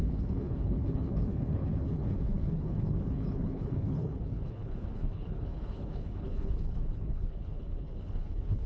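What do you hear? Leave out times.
Honda N-BOX Custom's 660 cc intercooled turbo three-cylinder engine with tyre and road rumble while driving.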